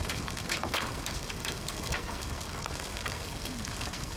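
Rain pelting the chase vehicle's windshield and body, heard from inside as a dense, irregular patter of sharp ticks over a steady low rumble.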